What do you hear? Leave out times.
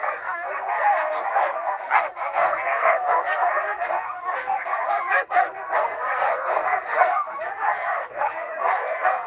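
A team of harnessed sled dogs barking, yipping and howling all at once in a continuous din without a break: the excited clamour of huskies hooked to the gangline and waiting to run.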